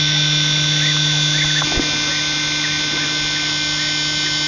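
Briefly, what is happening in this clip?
Steady electrical hum made of several constant tones, the self-noise of the recording, with a few faint brief chirps here and there.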